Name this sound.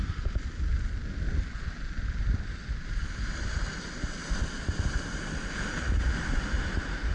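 ocean waves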